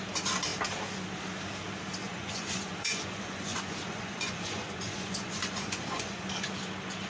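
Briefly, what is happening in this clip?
Metal spoon scraping and clinking against a metal cooking pot as rice and lentils are stirred, with a few sharp knocks.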